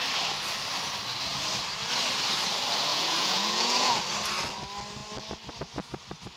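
Road traffic passing close by, loudest as a van goes past with its engine and tyre note falling in pitch about three to four seconds in. After that comes a regular ticking, about four a second.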